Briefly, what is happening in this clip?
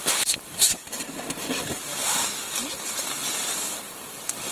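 Rustling and crinkling of camping gear being handled inside a tent: a thin foil insulating sheet and the nylon shell of a sleeping bag, with scattered small clicks.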